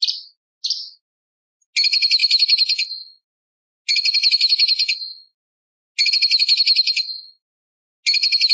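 Orange-bellied leafbird (cucak cungkok) singing: three short high chirps, then four fast chattering trills of just over a second each, about two seconds apart.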